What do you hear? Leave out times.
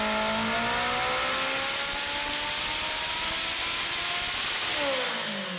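Turbocharged Honda Civic drag car's engine running on a hub dyno.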